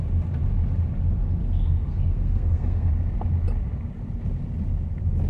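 Car driving slowly on an unpaved dirt road, heard from inside the cabin: a steady, loud low rumble of engine and tyres, with a few faint ticks.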